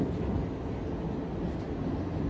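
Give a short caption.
New York City subway train running, heard from inside the car: a steady rumble of wheels on the rails.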